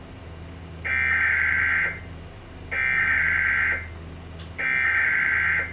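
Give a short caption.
Emergency Alert System SAME header.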